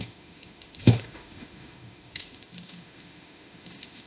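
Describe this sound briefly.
Irregular sharp clicks and taps of small die-cast metal and plastic toy-car parts being handled, pried apart and set down.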